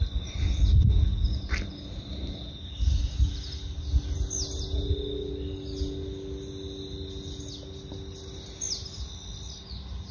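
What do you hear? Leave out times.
Many birds chirping and calling in short, scattered notes, over a faint steady high whine.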